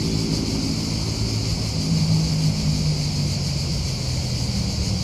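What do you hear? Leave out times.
Cicadas droning as one steady high-pitched hum, with an engine's low hum underneath.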